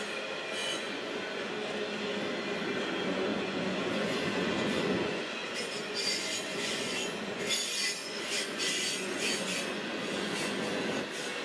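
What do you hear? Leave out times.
Double-stack container cars of a Union Pacific intermodal freight train rolling past: a steady rumble of steel wheels on rail with high, thin wheel squeal.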